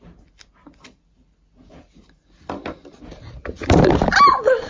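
A few faint clicks, then a loud clatter of knocks and rubbing about four seconds in as the phone filming the scene is knocked over and handled.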